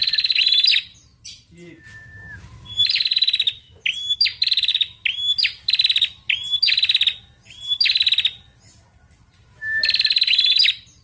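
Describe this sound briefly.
Female tailorbird singing.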